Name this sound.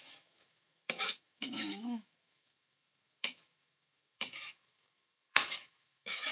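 stir-frying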